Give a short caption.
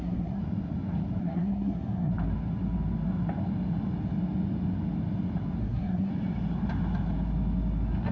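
JCB backhoe loader's diesel engine running steadily under load while its backhoe arm works the soil, with a few sharp knocks now and then.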